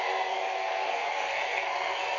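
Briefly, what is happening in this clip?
Several lightsaber sound boards playing their idle hum at once: a steady layered hum over hiss.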